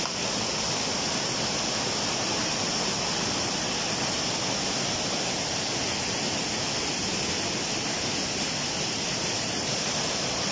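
Waterfall heard up close: a steady, unbroken rush of water pouring down a rock face into a pool.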